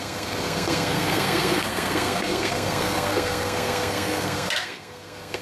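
Sliced onions and garlic sizzling in hot oil in a steel wok while a metal wok spatula stirs and scrapes them. The sizzle swells, then drops off suddenly about four and a half seconds in.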